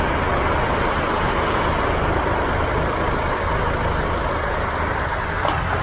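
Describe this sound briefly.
Steady rushing wind and road noise while riding a bicycle, picked up by a head-mounted action camera.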